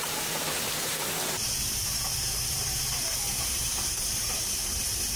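Onions, tomatoes and ginger sizzling in oil in an aluminium wok: a steady hiss that abruptly turns higher and brighter about one and a half seconds in.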